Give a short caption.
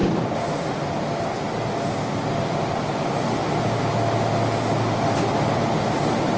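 Running sound of a Kintetsu 3200 series electric train with Mitsubishi GTO-VVVF traction control, heard on board with a faint steady whine.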